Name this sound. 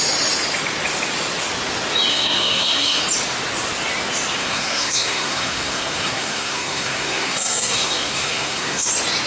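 birds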